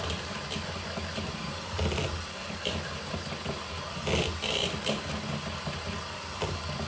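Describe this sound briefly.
Electric hand mixer running steadily as its beaters whisk sugar and eggs in a plastic bowl.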